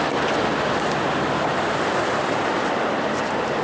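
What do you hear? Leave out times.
Vehicle door being shut.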